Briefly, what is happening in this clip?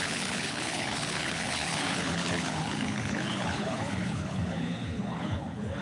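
Engines of 230cc four-stroke dirt bikes racing, revving up and falling back again and again as the riders accelerate and brake through the track's corners.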